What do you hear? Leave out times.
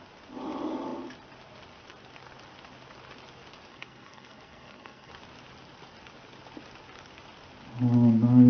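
Steady, faint rain falling, as a constant hiss.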